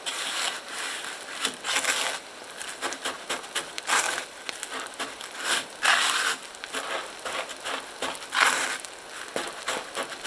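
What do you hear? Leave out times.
Dry panko breadcrumbs crunching in repeated short bursts as a venison cutlet is pressed into them by hand, with light crackling ticks between the bursts.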